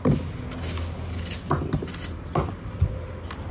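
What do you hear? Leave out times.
Small knife cutting and peeling firm raw quinces by hand: irregular crisp slicing and scraping sounds, with a few sharper knocks scattered through.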